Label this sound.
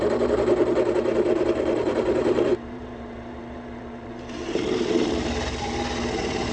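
hand saw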